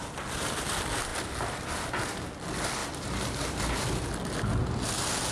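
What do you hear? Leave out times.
Thin polythene bag crinkling and rustling as it is dragged up and off a subwoofer cabinet and bunched up, with a few dull knocks along the way; louder in two stretches.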